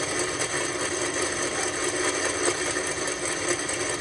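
Steady mechanical whirring of a rolling-digit counter, played through the small speaker of a CRT television that is running on about 300 volts AC.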